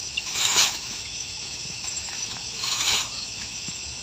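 Steady night chorus of crickets and other insects, a continuous high buzzing, with two short rustles about half a second and three seconds in.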